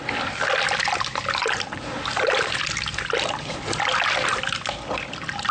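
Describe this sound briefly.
Hands sloshing and swishing through a watery sand-and-cement slurry in a stainless-steel basin, with irregular splashes and trickling water.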